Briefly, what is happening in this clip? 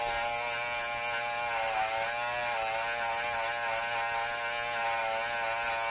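Corded electric hair trimmer buzzing steadily as it cuts into short hair at the side of the head, its pitch dipping briefly again and again.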